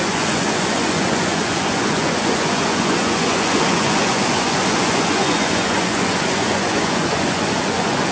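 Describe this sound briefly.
The Sapta Koshi river in flood at danger level, its water rushing steadily past the barrage. The sound is a continuous, even rush of moving water with no let-up.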